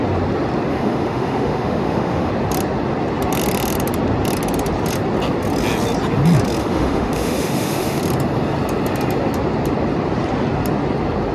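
Large conventional fishing reel ratcheting under the load of a hooked white sturgeon, with clusters of rapid clicks from the reel's gears and clicker in the middle of the stretch, over a steady bed of river and wind noise.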